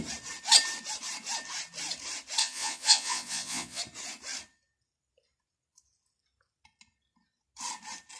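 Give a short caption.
Hacksaw cutting into the plastic case of a motorcycle battery.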